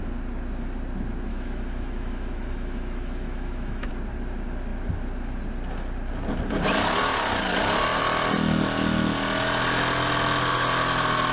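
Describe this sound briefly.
Electric jigsaw cutting a circular hole through plywood siding.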